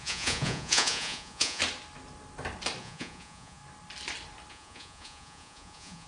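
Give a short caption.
Clear plastic transfer tape crackling and rustling as it is peeled back off a vinyl wall decal and rubbed against the wall.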